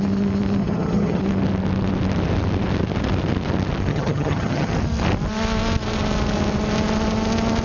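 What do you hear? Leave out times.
DJI Phantom quadcopter's four brushless motors and propellers buzzing steadily in flight, heard from the camera mounted on the drone, with wind rushing over the microphone.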